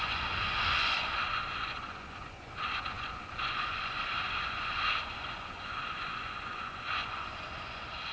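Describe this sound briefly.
Airflow of paraglider flight.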